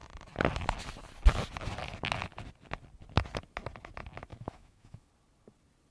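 Camera handling noise: a rapid run of rustles, crackles and sharp clicks as the camera is moved and set down, stopping about four and a half seconds in.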